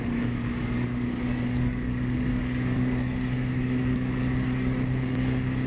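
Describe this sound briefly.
Motorcycle engine heard from the bike while riding.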